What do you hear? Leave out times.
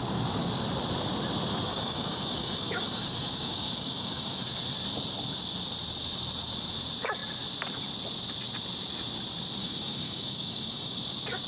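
A dense, steady, high-pitched chorus of insects shrilling without a break. A few faint, short ticks are scattered through it.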